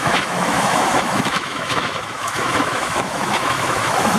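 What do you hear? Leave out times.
Steady road traffic noise of cars and trucks moving on the bridge, tyres and engines, with wind buffeting the microphone.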